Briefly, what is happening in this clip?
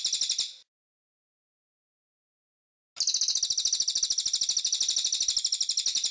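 Cililin bird singing.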